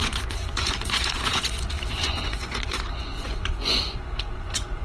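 Light clicks and rustles of a sheet of paper being handled over a metal tin can, a quick run of them in the first second and a half, then single ones, over a steady low hum.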